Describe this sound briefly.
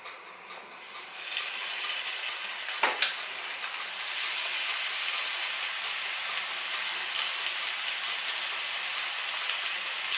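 Panko-breaded salmon shallow-frying in oil in a frying pan: a steady sizzle with scattered sharp pops and crackles.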